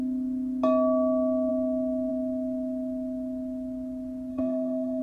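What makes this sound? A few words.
singing bowl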